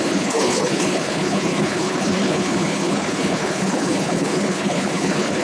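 A metal spoon clinks and scrapes against the steel pot a few times about half a second in, then a steady hiss of chicken and yogurt cooking in the pot, with a low hum underneath.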